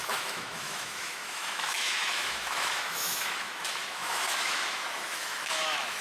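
Ice hockey play on a rink: a steady wash of skates on ice broken by about half a dozen sharp clacks and scrapes of sticks, puck and skate blades.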